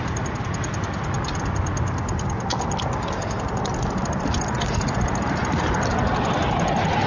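Bicycle rolling along a street, its parts giving small ticks and rattles, while a car drives up on the road and grows louder over the last couple of seconds.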